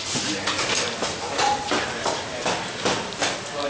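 Footsteps on a hard indoor floor at walking pace, with indistinct voices.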